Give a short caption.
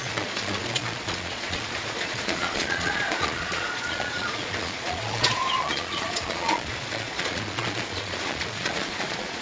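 A dove cooing over and over, in short low phrases.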